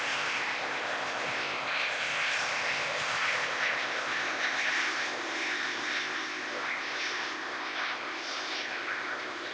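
Several Southern Pacific diesel-electric freight locomotives passing close by under power: a loud, steady engine drone with a few steady tones over it. The train's freight cars follow.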